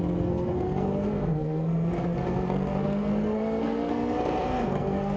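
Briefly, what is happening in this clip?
Mk1 Audi TT's engine under full throttle, heard inside the cabin.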